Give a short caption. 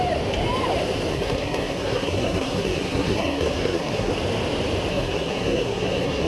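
A mountain creek rushes steadily over rocks and small cascades.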